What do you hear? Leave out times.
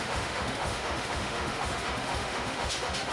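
Log bandsaw mill's machinery running steadily with a low, rhythmic pulse.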